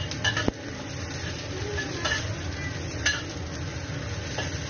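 Sliced shallots, garlic and lemongrass sizzling in hot oil in a wok while a metal spatula stirs them, scraping and clinking against the pan several times.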